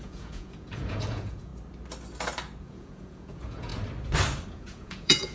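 Kitchen drawer sliding open and shut while a fork is fetched: a few soft sliding scrapes, then one sharp metallic clack near the end.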